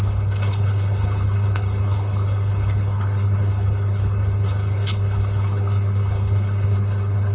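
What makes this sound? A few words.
dog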